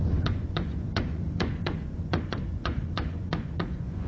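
Chalk tapping and knocking against a blackboard while writing: about a dozen short, sharp taps, unevenly spaced at roughly three a second.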